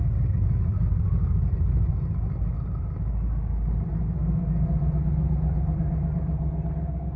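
A car engine running at low speed, its sound mostly deep and low. About halfway through, a steadier pitched engine note comes in and holds, then eases off near the end.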